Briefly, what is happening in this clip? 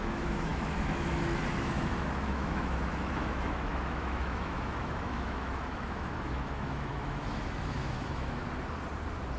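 Road traffic on a busy city avenue: a steady rumble of engines.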